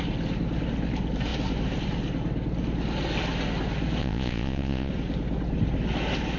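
Small fishing boat's engine running steadily at low speed, a low even hum. Waves wash against the hull three times, a few seconds apart, with wind on the microphone.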